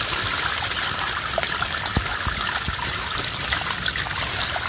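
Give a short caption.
Water pouring in a steady stream from the mouth of a tipped clay pot and splashing onto wet ground.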